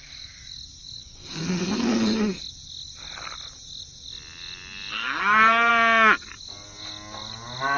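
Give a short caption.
Cattle mooing: four separate moos.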